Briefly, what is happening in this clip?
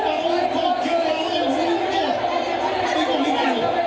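Chatter of a small group of people talking over one another, several voices at once.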